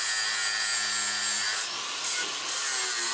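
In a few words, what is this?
angle grinder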